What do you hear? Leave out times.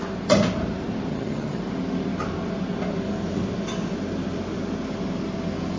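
Kitchenware clatter.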